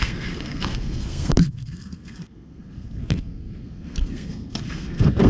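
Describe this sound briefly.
Handling noise under a car.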